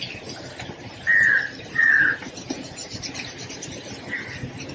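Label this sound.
bird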